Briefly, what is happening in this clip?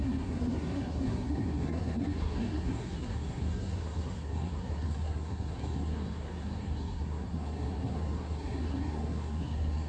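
Long passenger train's coaches rolling past at a steady pace, an even, continuous rumble of wheels on the rails.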